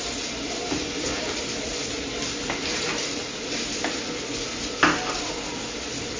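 Steady sizzle of red onion and chickpeas frying in butter and olive oil in a pan. A few light knife taps on a plastic cutting board as a banana is sliced, the loudest near the end.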